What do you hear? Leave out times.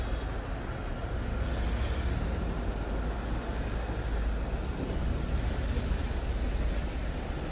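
Traffic moving through a flooded road.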